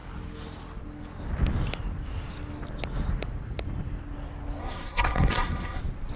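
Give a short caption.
A tennis serve on a hard court: a few faint taps as the ball is bounced.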